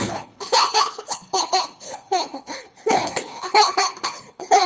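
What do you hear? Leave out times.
Toddler laughing.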